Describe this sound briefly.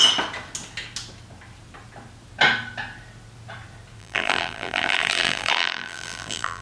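Scattered metallic clunks and rattles from an engine hoist and its chains as a hanging engine is let down.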